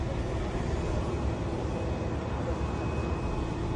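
Turbine noise from a parked Boeing 747 jetliner: a loud, steady low rumble with a thin steady whine above it.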